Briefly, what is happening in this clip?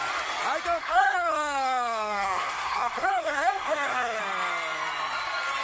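Ringside spectators at an amateur boxing bout shouting and cheering, with several long, drawn-out shouts that fall in pitch over a steady crowd din.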